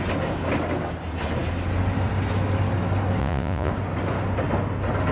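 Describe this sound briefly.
Heavy diesel Caterpillar demolition excavators running steadily at working speed while tearing down a concrete building, with broken concrete and debris crashing and clattering down at intervals.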